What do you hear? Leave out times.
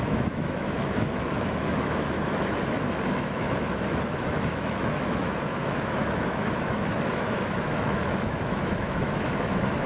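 Vintage pull-type combine harvester and the tractor towing it running steadily while cutting and threshing wheat, with a continuous mechanical clatter and engine noise.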